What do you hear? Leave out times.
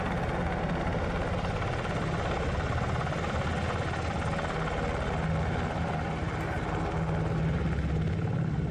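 UH-60 Black Hawk helicopter running.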